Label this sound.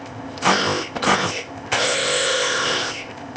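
immersion blender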